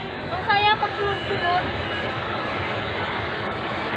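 Steady rushing background noise, with a person's voice briefly heard in the first two seconds.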